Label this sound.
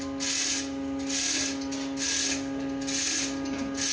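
chain hoist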